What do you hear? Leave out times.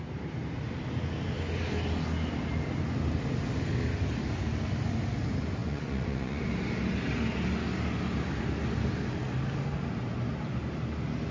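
Street traffic.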